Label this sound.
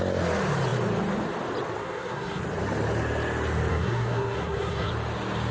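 outboard motor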